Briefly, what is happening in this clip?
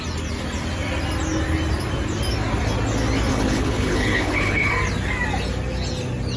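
Small caged birds chirping and twittering in many short calls, over a steady low background hum.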